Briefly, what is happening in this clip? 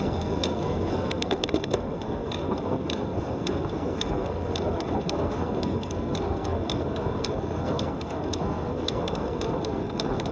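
Road bicycle riding fast on asphalt: steady tyre noise and wind buffeting on a handlebar-mounted camera's microphone.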